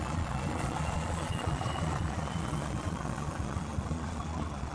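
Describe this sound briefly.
Class 205 diesel-electric multiple unit pulling away and passing at close range, its English Electric four-cylinder diesel engine running under power with a whine that rises as the train gathers speed. It is loudest as the power car goes by.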